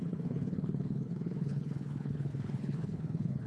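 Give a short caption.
A small engine running steadily, mixed with the chatter of a crowd of onlookers.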